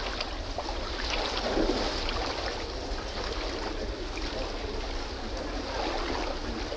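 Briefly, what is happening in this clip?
Street floodwater sloshing and splashing around legs wading through it: a continuous watery wash broken by many small splashes.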